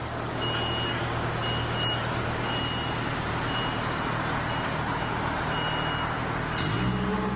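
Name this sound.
truck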